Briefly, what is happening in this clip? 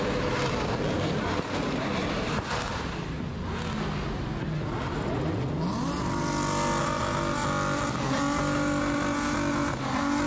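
Several car engines revving and accelerating past at close range, pitch sweeping up and down again and again.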